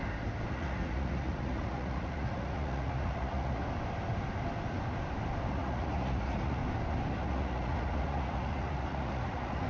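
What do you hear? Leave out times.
Keio Line electric commuter train running between stations, heard from inside the passenger car.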